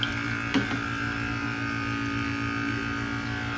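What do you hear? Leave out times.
Small battery-powered aquarium air pump clipped to a bucket, buzzing steadily as it aerates the water.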